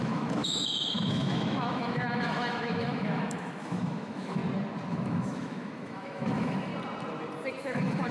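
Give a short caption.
A handball hitting the walls and hardwood floor of an enclosed court, with thuds echoing in the room, amid talking. A few short, high sneaker squeaks on the wooden floor.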